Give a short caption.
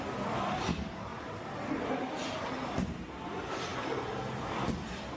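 Concept2 air-resistance rowing machine pulled hard at sprint pace: the flywheel whooshes and surges with each stroke, over and over, with the chain and seat running back and forth.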